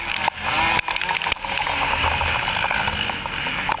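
Motocross bike engine running hard and changing pitch as it races, heard close from on the bike, with several sharp knocks in the first second and a half and again near the end.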